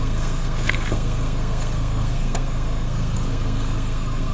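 Vehicle engine idling steadily, with two faint clicks, about a second in and about halfway through, as the rear number plate is being unscrewed.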